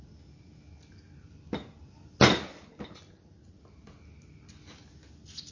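Kitchenware knocked against a hard surface: a light tap, then one loud sharp clink with a short ring about two seconds in, and a smaller knock just after.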